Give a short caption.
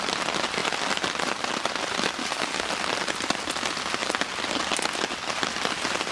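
A freshly lit tinder bundle and kindling burning: a dense crackling hiss packed with small pops.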